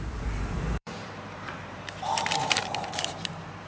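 Clear plastic bag with a cloth tape measure inside being handled, crinkling with a run of sharp crackles and clicks in the second half. Before that, a low rumble of handling noise cuts off suddenly about a second in.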